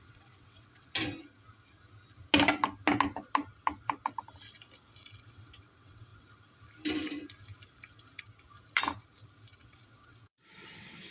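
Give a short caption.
A metal spoon clinks and scrapes against a ceramic bowl and a nonstick frying pan as the batter is spooned into the pan.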